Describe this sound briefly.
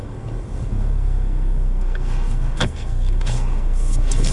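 Cabin sound of the 2022 Infiniti QX55's 2.0-litre variable-compression turbo four-cylinder under way in sport mode: a steady low engine and road hum.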